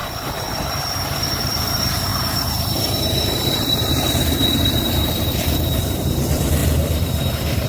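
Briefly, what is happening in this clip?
BNSF diesel helper locomotives shoving at the rear of a stack train as it climbs the grade past close by.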